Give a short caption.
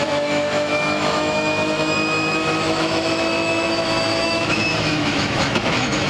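BMW S50B32 3.2-litre straight-six of a 1996 M3 E36 race car, heard from inside the cabin, accelerating hard at racing revs.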